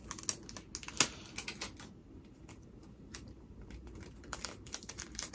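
Scattered light clicks and taps of small items such as merch cards and packaging being handled on a desk. A sharp click comes right at the start and another about half a second in, and the clicks grow busier near the end.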